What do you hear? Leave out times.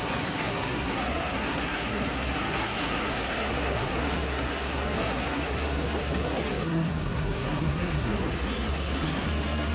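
Heavy diesel trucks towing drawbar trailers, engines running as they pull past at low speed, over steady road-traffic noise.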